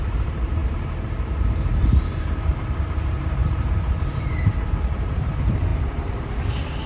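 Crane truck's engine running steadily under load, powering the truck-mounted hydraulic crane as it lifts a container.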